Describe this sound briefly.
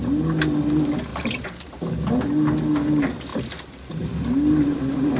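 2012 LG top-load washer's motor agitating an overloaded wash load: the wash plate drives one way.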